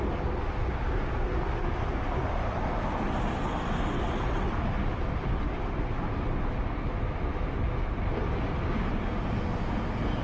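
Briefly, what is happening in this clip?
Steady wind rushing over an action camera's microphone while riding a bicycle, mixed with tyre and road noise and a faint steady hum.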